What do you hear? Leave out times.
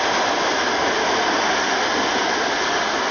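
Russian Railways passenger coaches of a 23-car train rolling past on the rails.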